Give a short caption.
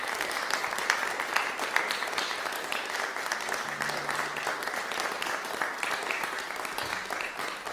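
Concert audience applauding steadily.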